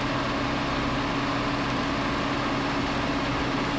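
Steady background hum with an even hiss, unchanging throughout and without any distinct clicks or knocks.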